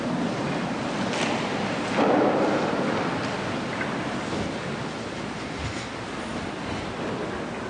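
Steady room noise of a church sanctuary, a rushing, rustling hiss with no voices. It swells louder for about a second a little after one and a half seconds in.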